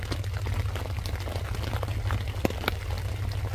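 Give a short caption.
Heavy rain drumming on a tent.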